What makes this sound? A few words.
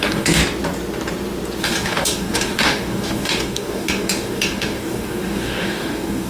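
hands handling light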